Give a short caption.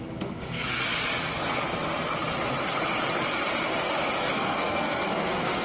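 Ice cubes going into a commercial deep fryer's hot oil.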